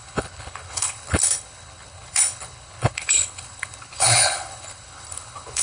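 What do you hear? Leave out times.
Light metal clicks and clinks of a rear brake caliper wind-back tool and its adapter being fitted against the caliper piston.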